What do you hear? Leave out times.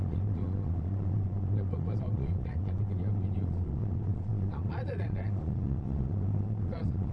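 Steady low drone of a car's engine and road noise heard inside the cabin while driving.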